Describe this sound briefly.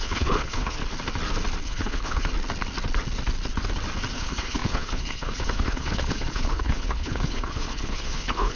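Privateer 161 enduro mountain bike descending a wet, rough trail at speed: a constant rushing rumble of wind over the microphone under a dense run of tyre noise and clattering knocks as the bike hits rocks and roots.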